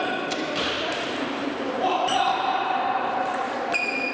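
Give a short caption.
Table tennis ball hitting rackets and the table during rallies, a string of short, sharp pings at irregular intervals ringing in a large hall. Voices chatter in the background.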